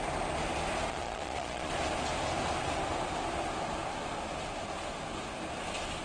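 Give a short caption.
Class 33 diesel locomotive D6515 pulling away.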